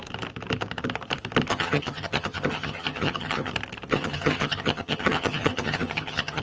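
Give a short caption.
Fast, continuous typing on a mechanical keyboard.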